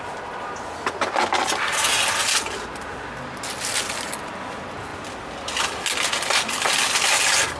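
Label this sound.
dry leaves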